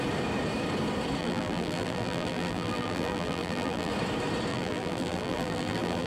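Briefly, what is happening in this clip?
Automatic rice-noodle feeding and flow-wrapping line running: a steady, dense mechanical clatter and hum with a few faint steady whining tones, unchanging throughout.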